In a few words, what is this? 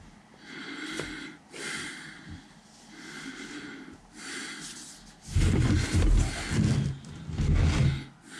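box handling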